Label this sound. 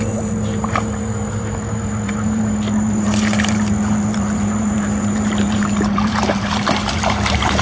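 water splashing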